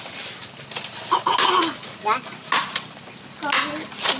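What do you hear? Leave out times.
Fan-palm fronds being chopped from a tree: sharp chop strikes and the dry rustling of the big leaves as they come down, in several loud bursts.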